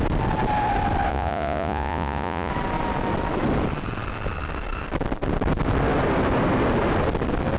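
FPV freestyle quadcopter's motors and propellers whining loudly, the pitch rising and falling with throttle, under heavy rushing noise. The whine eases off briefly about four seconds in, then comes back.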